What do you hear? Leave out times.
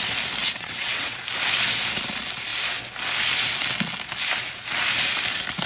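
Rubber-gloved hands squeezing a sponge full of dry, crackly dish-soap foam, a squishing crackle with each squeeze.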